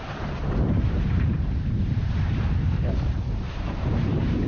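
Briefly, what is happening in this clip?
Wind buffeting the microphone over water splashing along the hull of a Flying Dutchman dinghy under sail, a steady loud wash of noise.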